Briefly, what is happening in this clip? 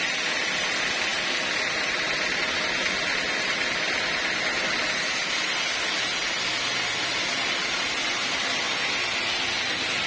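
Homemade band sawmill running with a steady, noisy whine while sawing a mahogany log.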